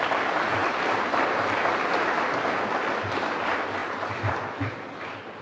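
Audience applauding after a speech, a steady dense clapping that fades away over the last couple of seconds.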